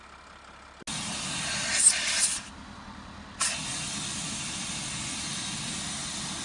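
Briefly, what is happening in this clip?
A vehicle's low, steady engine drone, heard from inside.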